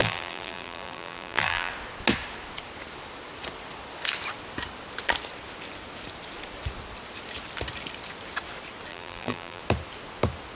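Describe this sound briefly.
Hatchet splitting small logs into quarters on a wooden chopping block for firewood: a series of sharp chops at irregular spacing, some in quick runs of two or three, with pauses between.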